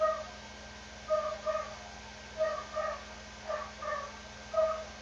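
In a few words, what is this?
animal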